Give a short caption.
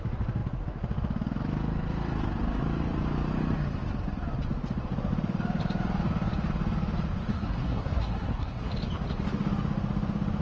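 A small vehicle engine running on the move, its pitch rising and falling with speed, over a low wind rumble.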